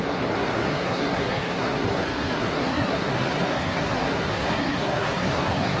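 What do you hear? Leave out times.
Steady rush of a small waterfall splashing down a grassy, rocky bank into a shallow pool.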